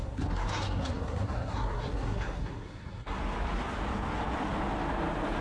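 Small old hotel lift running: a low rumble with rattles and clicks. About three seconds in, a sudden cut to a steady hiss of outdoor street noise.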